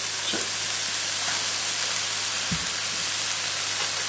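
Hot wok of stir-fried noodles and vegetables sizzling steadily just after soy sauce goes in, with one soft knock a little past halfway.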